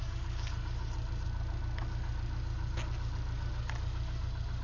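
Greyhound Scenicruiser bus's diesel engine idling steadily with a low rumble. A few short scrapes are heard as frost is cleared off a side window.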